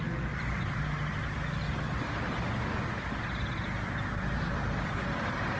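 Steady outdoor background noise with a constant low hum, and one short knock at the very start.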